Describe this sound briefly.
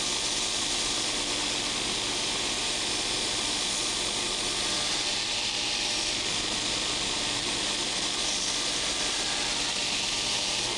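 Belt grinder running steadily while a knife blade is held against the fine abrasive belt in finishing passes.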